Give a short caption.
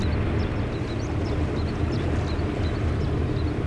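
Small birds chirping in quick, high, short notes over a steady low rumble.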